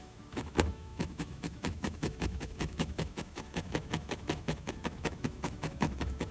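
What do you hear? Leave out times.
Coarse black-tipped felting needle stabbing wool roving into a felt backing on a felting mat.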